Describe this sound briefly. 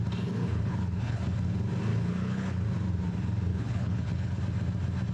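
Honda PCX 150 scooter's single-cylinder four-stroke engine running through an aftermarket Akrapovic racing exhaust fitted with a dB killer, giving a bassy but mellow note.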